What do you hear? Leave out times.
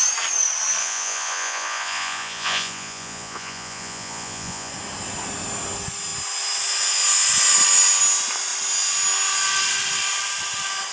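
Electric Align T-Rex 450 Sport radio-controlled helicopter in flight: a high, wavering whine of motor and rotor that rises and falls in pitch as it manoeuvres.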